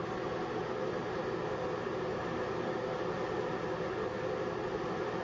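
Inline ventilation fan running steadily, pulling air through galvanized and flexible ductwork. It makes a constant rush of air with a few steady hum tones, not whisper quiet.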